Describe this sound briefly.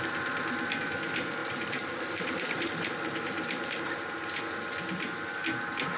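Automatic ice cream stick loading and box-filling machine running, a steady mechanical whir and whine laced with fine, rapid clicking of its moving parts.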